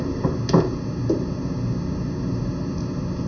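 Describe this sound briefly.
Pause in speech: a steady low hiss of room tone.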